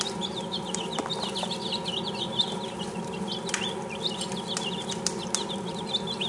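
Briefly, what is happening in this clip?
A brood of six-day-old chicks peeping continuously, many short high cheeps overlapping, over a steady low hum with a few sharp clicks.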